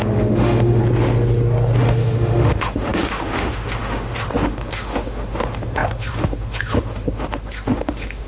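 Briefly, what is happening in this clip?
Close-up crunching of crumbly purple coloured ice being bitten and chewed: dense, irregular crisp crunches.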